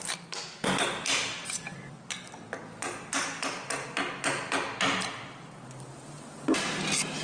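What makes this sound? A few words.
power tool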